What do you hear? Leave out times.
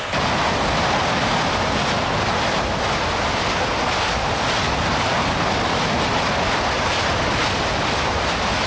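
Continuous rushing roar of an erupting Kilauea lava fissure, like heavy surf.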